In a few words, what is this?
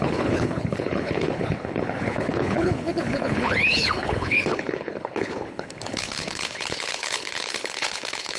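firework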